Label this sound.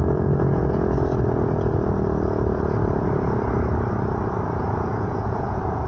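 siren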